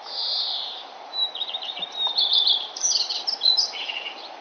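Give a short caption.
Small birds chirping and trilling in short repeated phrases over a faint steady background hiss.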